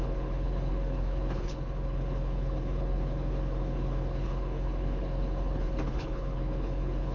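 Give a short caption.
New Holland Boomer 55 tractor's engine running steadily heard from inside the cab.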